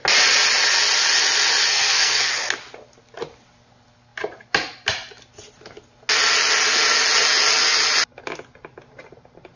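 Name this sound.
power tool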